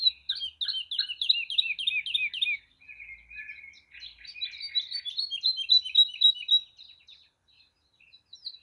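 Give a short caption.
Garden songbirds singing.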